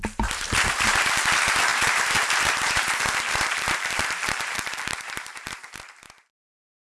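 Large audience applauding with many hands clapping. The applause starts a moment in, eases slightly, then cuts off suddenly about six seconds in.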